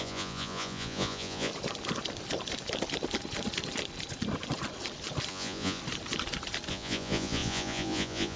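Footsteps and rustling of a person walking on a grassy track. About seven and a half seconds in, a faint steady hum from a distant motor joins in, the sound of someone working in the woods.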